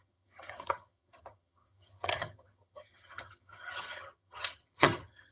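E-bike battery pack being worked into the battery compartment of a Biktrix Kutty FS folding frame: a series of knocks and clicks with a scraping rub in the middle, and a sharper knock near the end.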